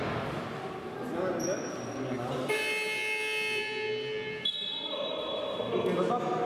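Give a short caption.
Indoor basketball game play in a gym hall: a basketball bouncing on the court, sneakers squeaking, and players calling out.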